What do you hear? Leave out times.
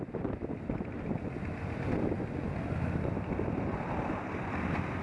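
Wind buffeting the microphone over a cruiser motorcycle's engine running steadily while it is ridden along at road speed.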